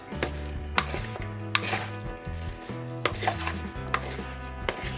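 Wooden spoon tossing a salad of roasted sweet potato cubes, green beans and red onion in a bowl: irregular knocks and scrapes against the bowl, roughly two a second.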